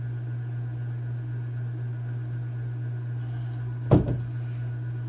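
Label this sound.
knock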